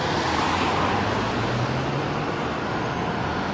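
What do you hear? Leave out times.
Road traffic going by.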